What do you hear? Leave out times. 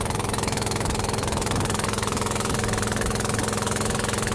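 Long-tail boat's engine running steadily at cruising speed, with a rush of water spray and wind.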